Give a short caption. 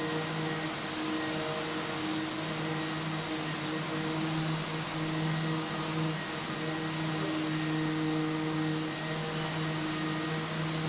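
Electric orbital sander with its hose-connected dust extractor running steadily as it sands compressed charcoal off a wall. It makes an even motor hum with a constant pitch over a hiss of air.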